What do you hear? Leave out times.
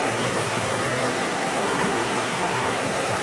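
Steady, even rushing of water in a fish tank, the sound of the aquarium's water circulation and aeration.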